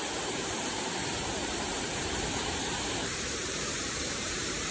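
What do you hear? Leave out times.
Water rushing steadily through an open dam gate, released to flush accumulated silt and debris.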